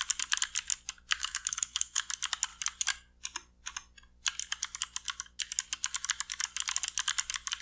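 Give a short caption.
Typing on a GMMK mechanical keyboard fitted with clicky Kailh Bronze (thick gold) speed switches and pudding keycaps.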